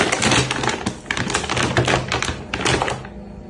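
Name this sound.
plastic bag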